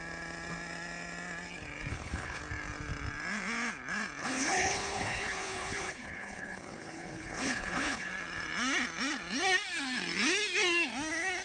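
Small nitro engine of a radio-controlled off-road monster truck, idling steadily at first. From about three and a half seconds in, the throttle is blipped over and over, so the high engine note rises and falls quickly, then it settles back toward a steadier note near the end.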